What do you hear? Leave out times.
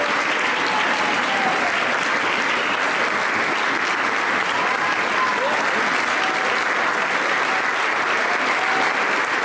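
Audience applauding steadily, with a few cheers rising over the clapping.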